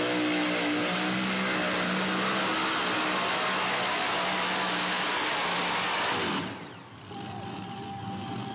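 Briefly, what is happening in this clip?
Modified pulling tractor with several supercharged engines wound up from a low run to full throttle.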